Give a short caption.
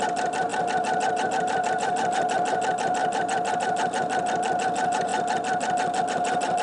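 Domestic sewing machine running steadily at speed for free-motion quilting: rapid, even needle strokes over a steady motor whine, with no pause or change in speed.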